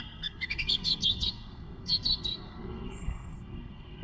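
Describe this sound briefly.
Songbirds chirping and singing, with many short calls and trills coming from several birds.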